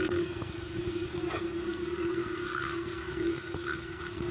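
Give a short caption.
ATV engine running at low speed, heard from the machine itself.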